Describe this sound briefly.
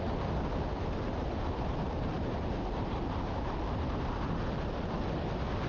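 Freefall wind rushing loudly and steadily over a skydiver's helmet-mounted camera microphone.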